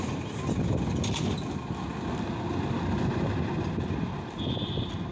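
A bus engine running as the bus drives past close by and moves off into a low underpass, with a few sharper knocks a little over a second in.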